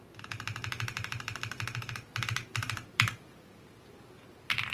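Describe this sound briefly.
Clacky typing on an ACR Pro 75 mechanical keyboard with Drop Holy Panda X tactile switches, PBT keycaps and a PE foam sheet with polyfill in the case. After a short pause it runs in fast bursts of keystrokes broken by brief gaps.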